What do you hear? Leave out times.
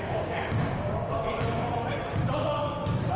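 Basketball game on a hardwood court in a large hall: the ball bouncing as it is dribbled, many short high sneaker squeaks, and players' voices calling out.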